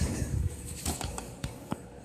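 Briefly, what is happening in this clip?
Handling noise from a handheld camera being moved and repositioned: irregular bumping and rustling.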